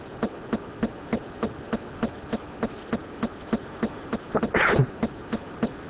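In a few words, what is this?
ticking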